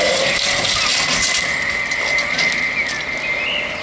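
Level-crossing barrier drive humming as the booms finish rising, cutting off about half a second in, followed by a run of sharp clicks and knocks over the next second. After that comes a quieter outdoor background with a thin steady high whine and a few faint chirps.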